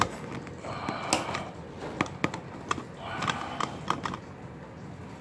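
Irregular light clicks and taps of handling: the recording device being gripped and adjusted, and takeout items set down on and moved around a cardboard pizza box.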